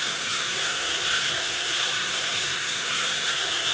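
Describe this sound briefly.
Steady hissing noise with faint held tones underneath, unchanging throughout.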